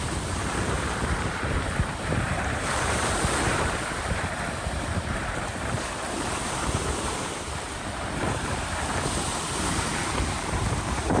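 Small waves breaking and washing up a gravel beach, swelling and easing, with wind buffeting the microphone that grows louder near the end.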